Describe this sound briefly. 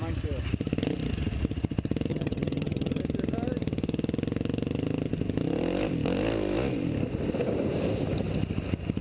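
Quad (ATV) engine running loud and close while being ridden over a bumpy dirt trail, with clatter from the ride.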